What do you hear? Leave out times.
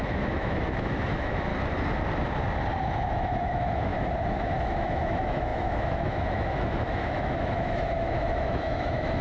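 London Underground Jubilee Line 1996 Stock tube train running at speed through a tunnel: a loud, steady rumble of wheels and motors with a constant high whine.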